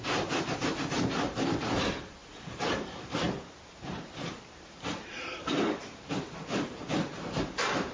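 A cloth towel rubbing and wiping around the wheel well of a car in irregular scrubbing strokes. A couple of louder knocks come about five and a half and seven and a half seconds in.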